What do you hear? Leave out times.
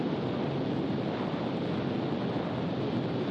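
Steady, loud rush of airflow over the microphone of a camera riding on a hang glider in flight.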